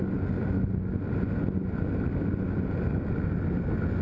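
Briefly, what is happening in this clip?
Electric motor and propeller of a GWS Slow Stick RC airplane running steadily, heard from a camera on the airframe, with wind rushing over the microphone.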